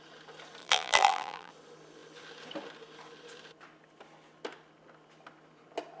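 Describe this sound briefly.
Clinks and knocks of a glass and a plastic cup being handled and set down on a granite countertop.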